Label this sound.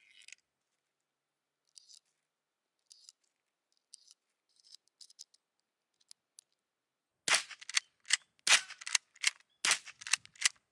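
rifle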